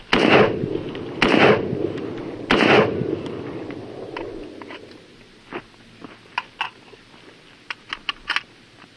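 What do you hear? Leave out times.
AR-15 rifle firing .223 rounds.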